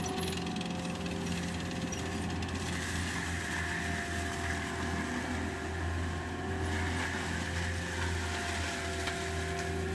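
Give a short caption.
ASV RT-120 Forestry compact track loader's diesel engine running hard, driving a Fecon Bullhog drum mulcher as it grinds brush and small trees; a steady engine and drum drone with a rougher noise that swells and eases as the head bites into the material.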